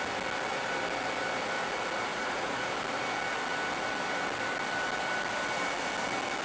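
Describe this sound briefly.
Steady whirring running noise of the Olympic Stadium tower's cable-hauled funicular cabin in motion, heard from inside the cabin, with a faint steady whine over it.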